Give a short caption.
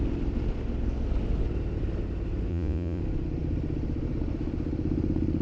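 Triumph Street Scrambler's 900 cc parallel-twin engine running steadily at cruise, with wind rush over the bike.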